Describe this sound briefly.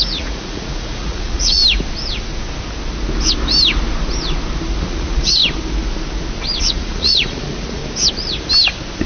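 Puma cubs chirping.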